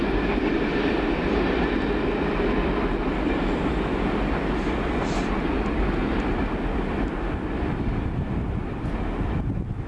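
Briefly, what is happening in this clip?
Railway coaches of a departing excursion train rolling away over jointed track and points, a steady rumble of wheels on rail that slowly fades as the train draws off.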